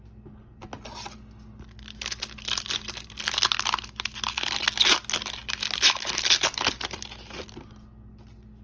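Foil wrapper of a 2021-22 Upper Deck MVP hockey card pack being torn open and crinkled: a dense crackling from about one and a half seconds in until nearly seven and a half seconds in, with a few light clicks before it.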